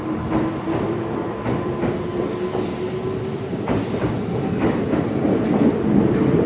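Kintetsu 12200-series limited express train pulling out and gathering speed. A low hum rises in pitch over the wheels clacking across rail joints, and the sound grows louder toward the end.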